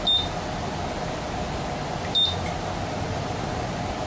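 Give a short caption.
VS Sassoon Curl Secret automatic hair curler beeping as it times a curl.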